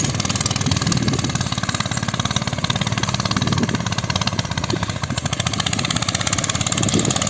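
Homemade four-wheel-drive mini tractor's engine running steadily while it drags a harrow across the plot, with a fast, even pulse.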